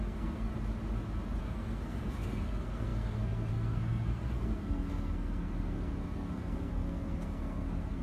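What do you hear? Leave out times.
Scania OmniCity bus's diesel engine and drivetrain heard from inside the passenger saloon while driving, the engine note rising and falling with speed.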